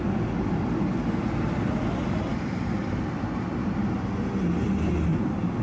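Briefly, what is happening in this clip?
Steady road and engine noise heard inside the cabin of a car driving at highway speed, a continuous low rumble with a faint hum.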